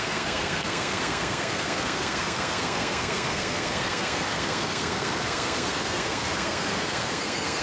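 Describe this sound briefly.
Shallow stream water rushing and splashing over small mossy cascades: a steady, even rush of water.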